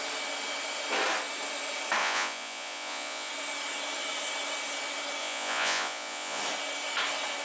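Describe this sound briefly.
TIG welding stainless steel, under a steady blower hiss with a constant high whine.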